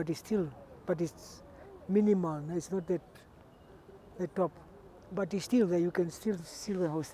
Zoo-Park, Windhoek, Namibia - A story of Katutura...
Joe lives in Katutura and describes it to me...
7 January 2009, 17:39